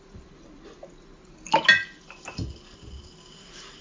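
Glass bottles knocked as the siphon tube is moved between them: a quick cluster of clinks about two seconds in, the glass ringing on afterwards, then a couple of softer knocks.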